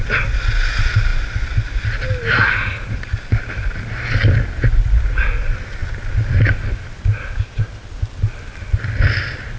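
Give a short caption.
Wind buffeting the microphone of a moving downhill camera, with the hiss and intermittent scraping of edges carving over packed snow.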